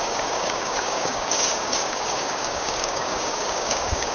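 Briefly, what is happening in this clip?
Abaco wild horses walking on a sandy, grassy track: faint, irregular hoof falls and small clicks, over a steady high hiss.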